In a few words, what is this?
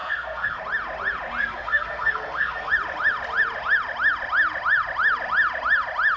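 siren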